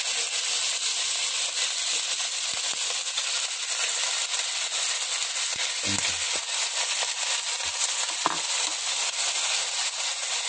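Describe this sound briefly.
Chicken pieces sizzling as they sauté with ginger and garlic in a steel pot.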